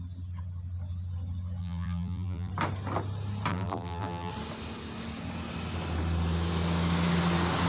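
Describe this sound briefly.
A motor vehicle engine running, a steady low hum that swells and fades again.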